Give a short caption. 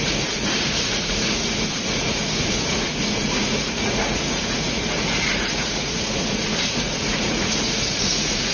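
Circular knitting machines running: a steady, dense mechanical clatter and hiss with a constant low hum.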